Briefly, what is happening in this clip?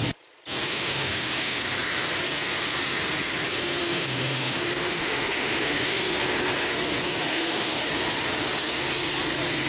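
Steady hiss of heavy rain and tyres on a wet, flooded road, heard from a moving vehicle in traffic.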